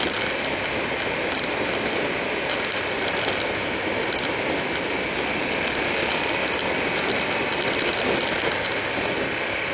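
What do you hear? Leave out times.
Motorcycle riding along at steady speed: a continuous rush of wind, engine and road noise on a bike-mounted camera, with scattered light ticks now and then.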